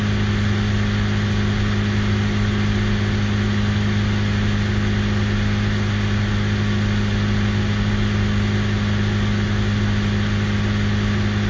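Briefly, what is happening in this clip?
Single-engine biplane's engine and propeller running at a steady cruise setting, an unbroken deep drone, heard from a camera on the wing with the airstream rushing over the microphone.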